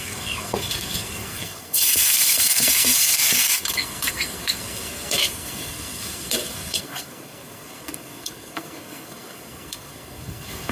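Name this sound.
frying food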